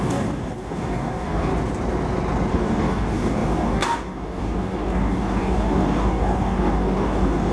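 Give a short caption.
A TGM4 diesel-hydraulic shunting locomotive's engine running loudly as it pushes hopper wagons past.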